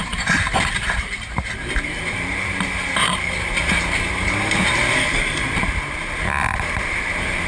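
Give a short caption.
Ford V8 engine of a Cobra roadster accelerating uphill, the revs climbing through the gears several times, with wind rushing past the open cockpit. A few short, loud knocks stand out.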